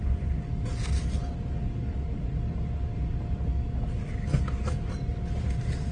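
Electric potter's wheel spinning, a steady low rumble with a faint steady whine, with soft rubbing of hands on wet clay now and then.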